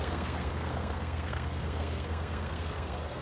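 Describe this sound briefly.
Bristol M1C's Le Rhône rotary engine running steadily as the monoplane taxis on grass, propeller whirring.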